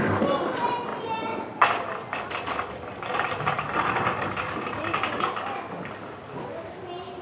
Yorkshire Sculpture Park, West Bretton, UK - Entrance to the Yorkshire Sculpture Park
Sitting above the entrance to the Sculpture Park, you can hear some strange metallic sounds as people walk over the metal grating that covers the path.
Recorded on zoom H4n
Used audacity's low-pass filter at 100Hz to reduce wind noise.
1 February 2015, 14:38